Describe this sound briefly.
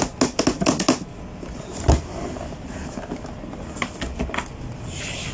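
Fingernails tapping quickly on a clear hard plastic case, in two runs of sharp clicks.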